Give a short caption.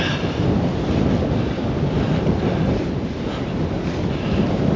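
Wind buffeting the camera's microphone.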